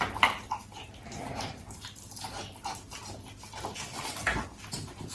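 A beagle puppy chewing and smacking noisily on a burger: faint, irregular wet chomps and bites, a little louder about half a second in and again about a second before the end.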